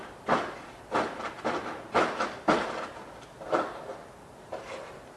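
About ten short knocks at irregular intervals, bunched in the first three seconds and sparser after, over a steady background noise.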